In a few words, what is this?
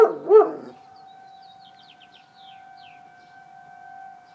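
dog howl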